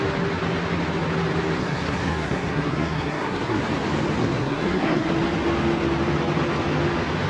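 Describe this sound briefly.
Steady city road-traffic noise, with the hum of vehicle engines coming and going.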